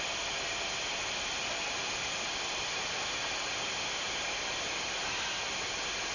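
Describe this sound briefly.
Aircraft engines running steadily in flight, heard inside the cockpit as a loud, even roar with several high whines.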